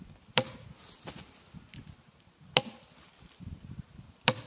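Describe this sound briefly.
Cold Steel Trail Hawk tomahawk chopping into a fallen log.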